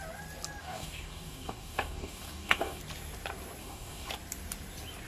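An animal's drawn-out call over the first second or so, then a few sharp clicks and knocks, over a steady low hum.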